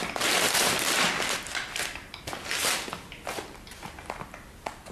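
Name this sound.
paper tearing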